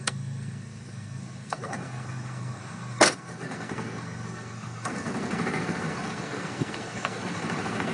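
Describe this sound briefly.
A small vehicle's engine running at a steady low idle.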